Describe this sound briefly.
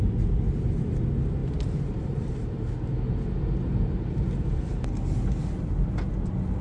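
Steady low rumble of a car driving along a wet road, heard from inside the cabin: tyre and road noise with the engine, and a few faint clicks.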